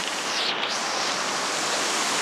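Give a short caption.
Creek water rushing over rocks below a low dam, a loud, steady rush.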